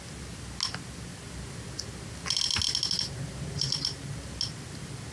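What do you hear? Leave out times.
Apple iPod 5th-generation click wheel clicking as it is scrolled through menus.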